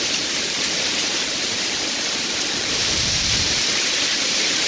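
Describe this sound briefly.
Heavy rain pouring steadily in a thunderstorm, swelling in waves several times.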